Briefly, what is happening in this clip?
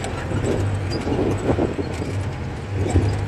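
CJ 550 jeep's engine running at low speed, heard from inside the cabin, while the body and fittings rattle and knock irregularly as it jolts over a rough dirt track.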